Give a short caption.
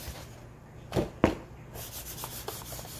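Fingers and palm rubbing chalk across black poster board to smudge and blend it: a soft, steady dry rubbing.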